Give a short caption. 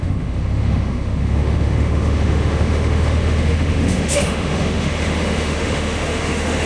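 Truck engine running steadily at low speed in the cab, with road and rattle noise from the rough dirt road.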